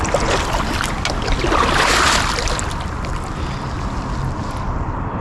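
Kayak paddle strokes: the blade dipping into calm water with drips and small splashes, a louder splash between one and a half and two and a half seconds in. Low wind rumble on the microphone underneath.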